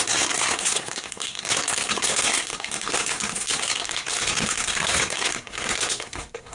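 A plastic Nongshim Banana Kick snack bag crinkling and crackling as it is pulled and torn open by hand, with a short pause about five and a half seconds in.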